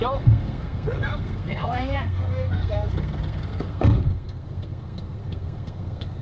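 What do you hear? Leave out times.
Truck engine running steadily in the cab as it drives slowly, heard from inside.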